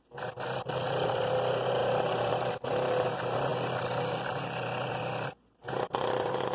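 Scroll saw running, its reciprocating blade cutting a ring out of a cherry bowl blank: a steady buzzing hum with a rasp of the blade in the wood. The sound drops out completely for a moment a few times.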